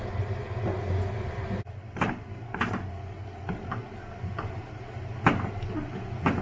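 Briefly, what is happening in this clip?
A wooden spatula stirring and scraping thick mashed sweet-potato paste in an aluminium saucepan, with about five sharp knocks of the spatula against the pan, over a steady low hum.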